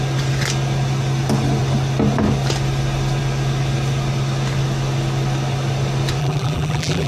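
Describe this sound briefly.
Steady low machine hum, with scattered light clicks and taps of small tools against the phone during a smartphone screen repair.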